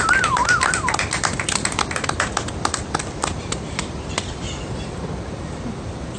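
Scattered hand clapping from a small group, thinning out and dying away after about four seconds, with a brief high wavering sound in the first second.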